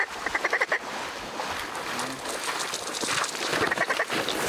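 Quick runs of mallard-style quacks, a rapid series of short notes right at the start and again near the end, over a steady hiss.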